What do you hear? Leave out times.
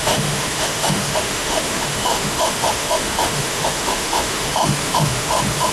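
Hedgehog eating from a shallow feeding dish.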